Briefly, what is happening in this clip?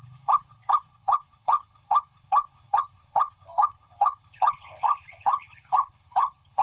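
White-breasted waterhen calling: a long, unbroken series of short repeated notes.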